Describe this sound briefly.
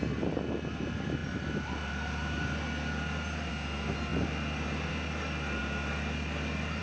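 Steady low mechanical hum.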